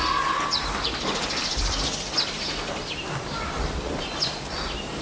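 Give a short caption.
Hall ambience with a few short, high bird chirps and occasional soft low thuds.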